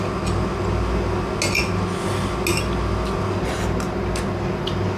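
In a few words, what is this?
dishes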